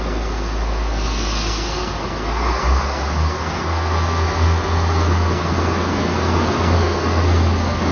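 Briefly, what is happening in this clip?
Renfe diesel train's engine running with a deep, steady drone right beside the platform.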